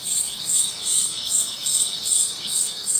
Iracambi - loud declination
recorded at Iracambi, a NGO dedicated to preserve and grow the Atlantic Forest
Muriaé - MG, Brazil, 12 January